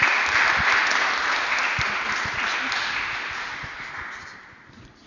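Audience applauding, a dense patter of many hands clapping that peaks early and fades away near the end.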